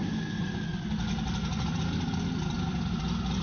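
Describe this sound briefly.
Twin-turbo LSX 427 V8 of a C5 Corvette race car idling with a lumpy note, rising and falling with a few light revs, while a high whine wavers up and down above the engine.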